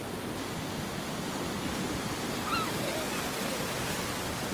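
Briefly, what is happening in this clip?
Ocean surf washing onto a sandy beach: a steady rushing noise.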